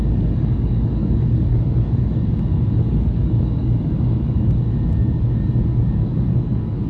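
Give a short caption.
Boeing 737-800's CFM56-7B turbofan engines at takeoff thrust, heard inside the cabin during the takeoff roll. A loud, steady low rumble carries a steady high whine from the engine fans.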